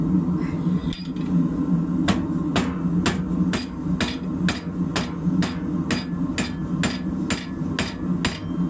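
Hand hammer striking the end of a red-hot rebar held upright in an upsetting block in a vise, upsetting the end to thicken it. One blow about half a second in, then steady blows about twice a second from about one and a half seconds in, each with a short metallic ring, over a steady low hum.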